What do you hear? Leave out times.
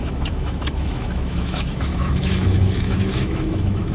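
Close chewing and biting of a crispy chicken sandwich, with many small crunches and clicks, over a low steady hum.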